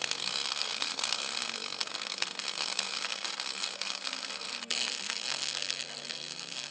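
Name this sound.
welder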